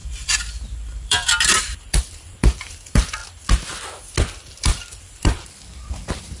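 Short-handled axe chopping into an earth bank, about nine sharp strokes at roughly two a second, stopping near the end.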